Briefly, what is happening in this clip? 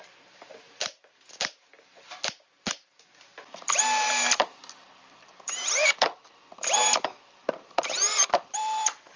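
Cordless drill-driver running in about eight short bursts, its motor pitch rising and falling with each trigger pull, as it drives screws into a wooden drawer box. Faint clicks and knocks of wood and tools being handled come before and after.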